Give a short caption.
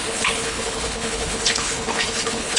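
Close-up eating sounds of a saucy seafood boil: scattered wet clicks and smacks as the food is handled and chewed, irregular and never settling into a rhythm.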